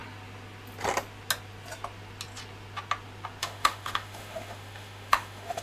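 Irregular small clicks and ticks from a hex screwdriver working the power-supply mounting screws of a Prusa i3 MK3S kit during final tightening, over a steady low hum.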